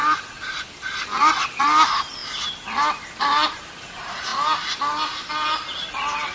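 Waterfowl calling over and over in short calls, many coming in quick pairs.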